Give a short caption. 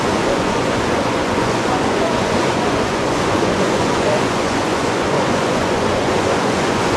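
Steady, loud rushing noise of wind and water, unbroken and with no distinct events.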